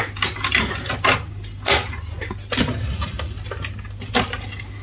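Light clicks and rustling of small items being handled and moved about on a worktable, with two sharper knocks about one and a half and two and a half seconds in.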